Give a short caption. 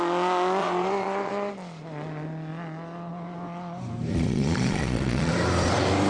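Rally Lada saloons' four-cylinder engines revving hard, the pitch climbing and dropping repeatedly with gear changes and lifts.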